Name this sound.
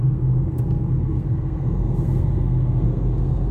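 tram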